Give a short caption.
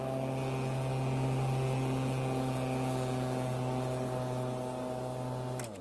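Greenworks 12-amp corded electric lawn mower running steadily while it cuts through tall grass, its motor and blade giving a steady hum.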